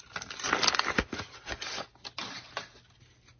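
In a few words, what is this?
foil wrapper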